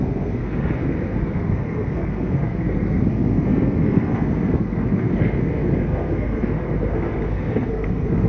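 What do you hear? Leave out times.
Steady wind buffeting the microphone aboard a boat on open water, a rushing, fluttering noise concentrated in the lows.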